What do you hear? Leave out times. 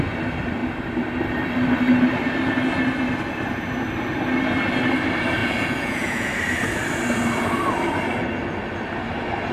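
A PKP Intercity Siemens Taurus (EU44) electric locomotive and its Intercity passenger coaches passing at speed: a loud, steady rolling of wheels on rail.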